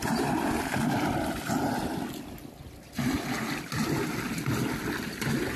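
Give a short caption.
Paddle strokes of a small hand-paddled boat: the paddle dipping and pulling through the water in a loose rhythm, with splashing and water washing along the hull.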